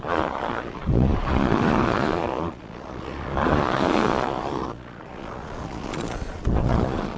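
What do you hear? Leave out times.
HEAD alpine skis carving and scraping over packed, chopped-up piste snow during a downhill run, with wind rushing over the microphone.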